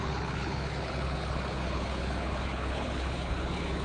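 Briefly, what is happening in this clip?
Tractor engine running steadily at a constant speed, an even low hum with no change in pitch.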